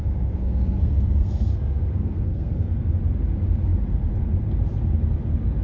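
Steady low rumble of a car's engine and tyres on tarmac, heard from inside the cabin while driving along at town speed after moving off from traffic lights.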